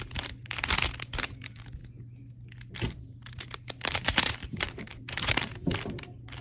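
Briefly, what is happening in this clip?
Plastic layers of a 3x3 Rubik's cube clicking and clacking as it is turned rapidly by hand during a solve, in quick flurries of clicks broken by short pauses. A steady low hum runs underneath.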